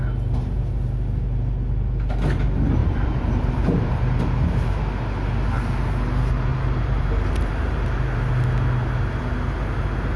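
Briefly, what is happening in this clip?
Inside a stationary electric commuter train at a station: the train's onboard equipment gives a steady low hum.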